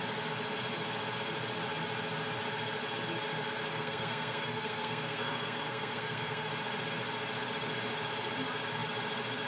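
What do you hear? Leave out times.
Metal lathe running at a steady speed with its four-jaw chuck spinning: an even mechanical hum with a constant high tone.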